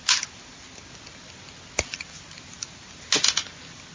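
Hand wire stripper clicking as it bites into and pulls insulation off a wire: a sharp snap about a third of a second in, a single click around two seconds, and a quick run of clicks near the end.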